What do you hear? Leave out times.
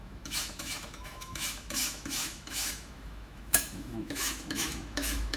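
Paintbrush scrubbing paint onto a canvas.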